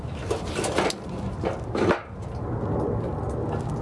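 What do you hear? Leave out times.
Homemade spotter dent puller working a dent out of a steel car fender.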